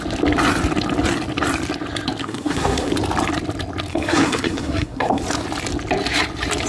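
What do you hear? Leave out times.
A wooden spatula stirring tripe in a large aluminium pot, with scrapes and scattered knocks against the pot over the bubbling of the cooking liquid.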